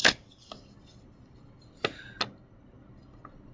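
Fingertips tapping and pressing a small piece of polymer clay on a plastic transparency sheet over a desk: a sharp tap about a quarter second in, a faint one soon after, and two more taps about two seconds in, less than half a second apart.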